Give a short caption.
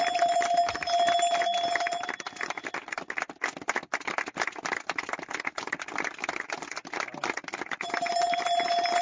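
A group applauding with sustained clapping.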